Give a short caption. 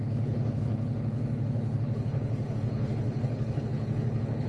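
A semi truck's diesel engine, heard from inside the cab, pulling up through the gears.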